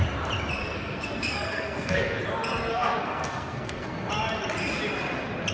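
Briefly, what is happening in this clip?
Badminton play in a reverberant sports hall.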